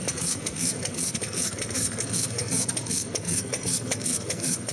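Kubota 5S single-cylinder stationary engine, built in 1949, running at a steady speed with an even exhaust beat about five times a second.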